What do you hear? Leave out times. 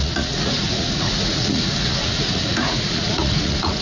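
Goat blood, onions and chillies frying in a nonstick frying pan: a steady sizzle with frequent sharp clicks and scrapes of a spatula stirring against the pan.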